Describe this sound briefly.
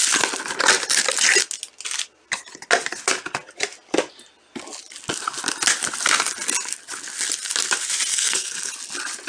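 Plastic trading-card pack wrappers crinkling and tearing as packs are ripped open, with cards shuffled and handled, in irregular bursts with short pauses.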